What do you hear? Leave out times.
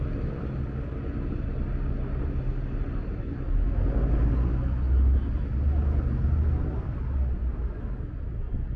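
Street traffic on a town quayside: a bus engine runs and passes close by, with other vehicles and the voices of people walking past.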